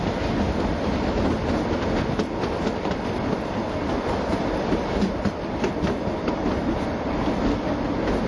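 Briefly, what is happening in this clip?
Kalka–Shimla narrow-gauge train heard from aboard.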